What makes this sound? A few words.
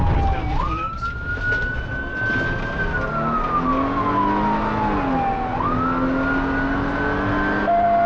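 police siren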